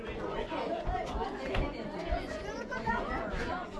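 Chatter of several people talking at once, voices overlapping with no one voice standing out.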